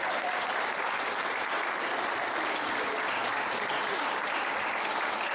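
Audience applauding: many people clapping together, dense and steady, with no break.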